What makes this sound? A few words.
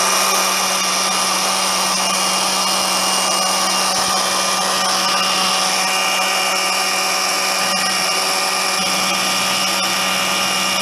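blender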